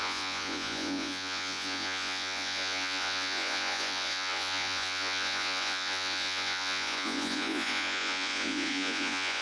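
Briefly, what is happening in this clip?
Rain falling on a car's roof and windshield.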